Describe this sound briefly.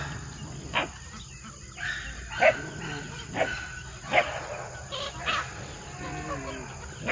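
A large flock of free-ranging chickens clucking and calling while they forage.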